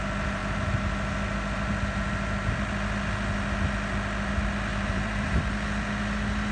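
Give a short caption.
2007 Case 580 Super M Series II backhoe's four-cylinder diesel engine running steadily as the rear boom and bucket are worked, its note swelling slightly at times, with a few brief knocks.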